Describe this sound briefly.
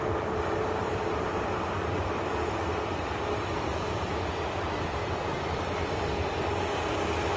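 Turbofan engines of an easyJet Airbus A320-family jet airliner running with a steady whine over a broad drone.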